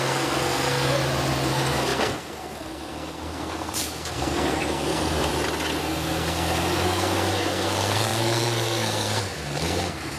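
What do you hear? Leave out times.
Old school bus engines revving hard and running at high revs as the buses ram each other.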